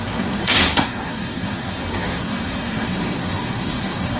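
A steady low kitchen hum, with one sharp metallic knock under a second in and a smaller click just after, as the frying pan is set down on the gas stove's grate.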